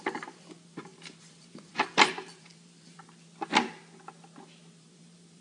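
A baby's palms patting and slapping on a hardwood floor as she crawls: a few scattered pats, the loudest two about two and three seconds in.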